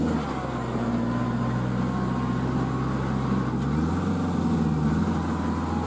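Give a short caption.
Kubota L4508 4x4 tractor's diesel engine running hard under load while stuck in mud, its engine speed falling and rising again several times.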